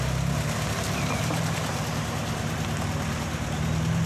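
Older Honda car's engine idling steadily, with a slight rise in level near the end.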